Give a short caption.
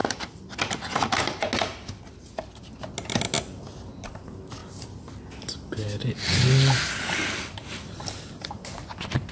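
Irregular plastic clicks and knocks as the orange top cover of a Stihl MS180 chainsaw is fitted back on and the saw is handled, with two short rustling noises.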